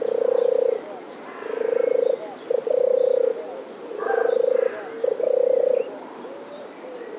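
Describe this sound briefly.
European turtle dove (Streptopelia turtur) singing.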